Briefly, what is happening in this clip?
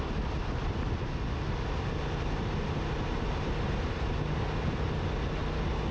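Motorcycle engine running steadily at road speed, mixed with wind rush, as heard while riding.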